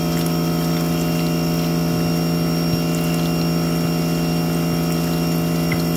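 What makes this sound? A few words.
pressure washer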